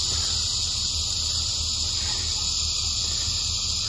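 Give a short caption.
Aerosol wasp spray hissing steadily as its jet stream is sprayed under a shed's floorboards, the can nearly empty.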